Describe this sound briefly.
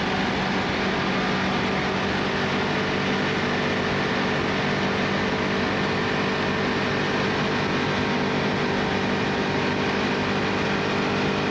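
Ducati Multistrada V2S's 937 cc Testastretta V-twin running at steady revs while cruising, mixed with a steady rush of wind noise.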